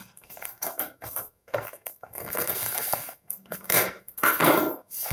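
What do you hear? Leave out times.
Cardboard box and plastic packaging of a Nerf blaster being worked open by hand: crackling and rustling with sharp snaps.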